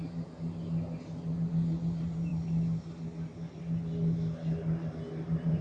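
A formation of small propeller aircraft flying past in the distance: a steady engine and propeller drone.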